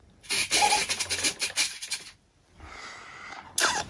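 A man's long, breathy exhale of exasperation, then a sharp intake of breath near the end.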